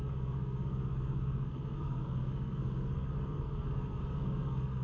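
Cessna 172's piston engine and propeller running steadily in flight, a constant drone heard from inside the cabin.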